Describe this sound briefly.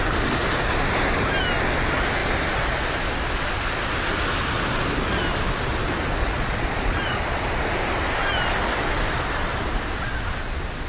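Ocean waves in a sea-sound recording.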